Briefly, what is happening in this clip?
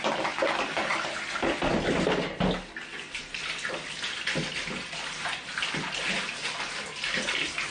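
Bath tap running and water splashing in a bathtub as plastic vacuum cleaner parts are rinsed and scrubbed, with repeated knocks of hard plastic parts against each other and the tub.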